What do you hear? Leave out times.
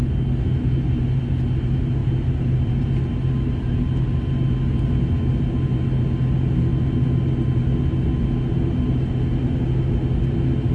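An ATR-42's twin turboprop engines and propellers heard from inside the cabin while the aircraft taxis: a steady drone with a strong low propeller hum and a thin steady high whine above it.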